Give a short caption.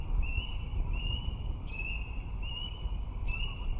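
Osprey calling.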